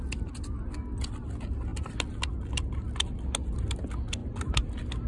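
A freshly caught stone flounder flapping and slapping on a concrete pier in a run of sharp, irregular slaps, a few a second, a sign that the fish is still lively. Wind rumbles on the microphone underneath.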